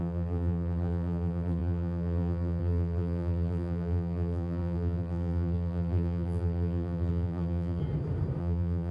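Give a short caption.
Jet airliner cabin noise in flight: the engines and the rush of air past the fuselage make a deep, even rumble that never changes.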